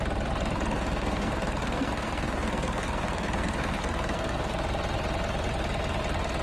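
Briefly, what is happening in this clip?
Mitsubishi Canter's 4D34 four-cylinder diesel engine running at idle, heard close up from the open engine bay.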